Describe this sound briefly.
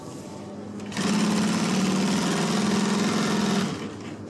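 Industrial sewing machine with a binder attachment, stitching binding tape onto a canvas panel edge. It runs in four bursts.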